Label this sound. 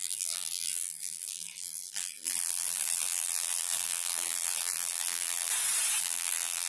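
frying food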